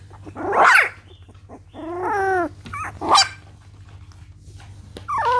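Young puppies whining and yelping, four short cries with quiet between, the longest about one and a half seconds in. They are hungry and calling for their mother.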